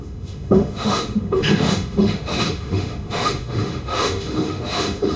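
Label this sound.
hand plane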